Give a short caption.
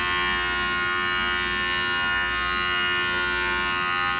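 Thickness planer and its dust collector running with a steady multi-tone whine over a hiss as a walnut slab is planed.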